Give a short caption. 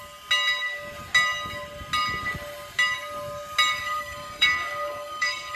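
Strasburg Rail Road No. 89, a 2-6-0 steam locomotive, pulling away slowly.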